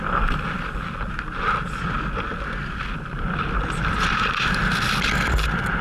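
Tall reed stalks brushing and scraping along a canoe's side as it is pushed through a dense reed bed, with several sharp snaps and knocks, the loudest between four and a half and five and a half seconds in.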